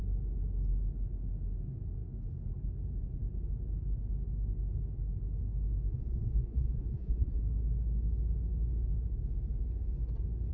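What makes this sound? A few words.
car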